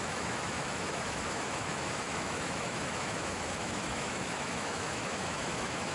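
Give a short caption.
Small waterfall with water cascading in several streams over a broad, stepped rock face, a steady rushing noise.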